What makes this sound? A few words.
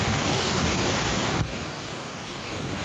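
line static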